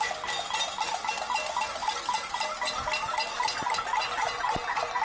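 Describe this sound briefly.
Many saucepans and pan lids being beaten with spoons, a cacerolada protest: fast, overlapping metallic clanging with a ringing tone after each strike.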